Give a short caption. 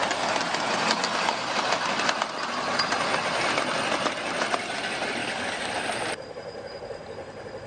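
A ride-on 1/8-scale miniature train running on its track, with a steady mechanical noise from the locomotive and its wheels on the rails.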